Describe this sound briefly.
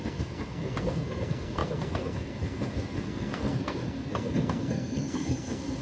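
Eastern Railway EMU local train running past close by, a steady rumble and clatter of wheels on rail.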